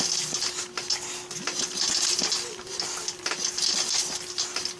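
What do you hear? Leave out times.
Hand threading die in a die stock being turned on a threaded metal rod clamped in a bench vise: repeated metallic scraping and clicking strokes as the die cuts.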